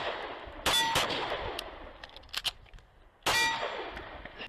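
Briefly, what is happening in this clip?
Handgun shots fired in quick strings at steel silhouette targets, each hit answered by the steel's bright ringing ding. About two dozen shots come in groups of two to five, with short pauses between the strings.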